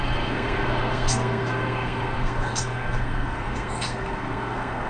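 Steady low drone of jet engines with fixed tones in it, under four short high chirps of small birds about a second and a half apart.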